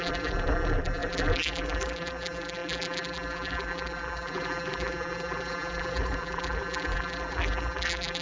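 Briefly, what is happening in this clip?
Car engine running steadily at low revs, with a few sharp cracks, as objects are crushed under a tyre.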